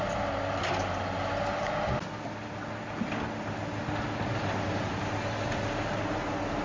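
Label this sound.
excavator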